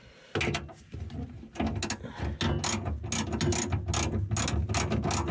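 Hand ratchet wrench clicking in quick runs of pawl clicks as a bolt is turned down.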